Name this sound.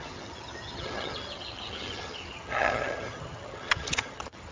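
footsteps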